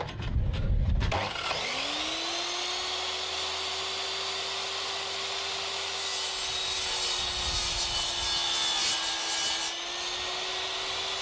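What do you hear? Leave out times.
A sliding compound mitre saw cutting aluminium angle: a few clunks as the stock is set.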